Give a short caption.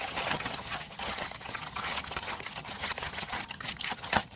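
Clear plastic wrapping and tissue paper crinkling as a new motorcycle helmet visor is handled and unwrapped from its box. A few sharp clicks come through the crackle.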